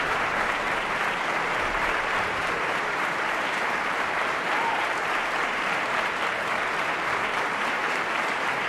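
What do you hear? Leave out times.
Concert audience applauding.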